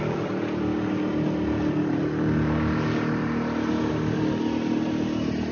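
The engine of a small open tour boat running steadily while under way, with water rushing past the hull.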